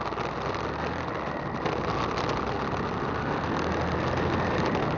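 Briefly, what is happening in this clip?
Motorcycle engine running while riding, picked up by a handlebar-mounted camera, with road and wind noise.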